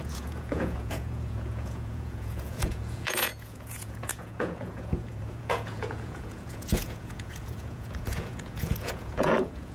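Small handling noises at a workbench: the sheathed copper cable and small hand tools rustling and clicking, with a sharp click about three seconds in and a louder one near the end.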